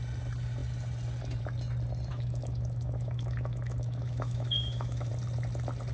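Beef broth and red wine with vegetables and short ribs bubbling in an enamelled cast iron Dutch oven, with small irregular pops over a steady low hum. A brief high chirp sounds about halfway.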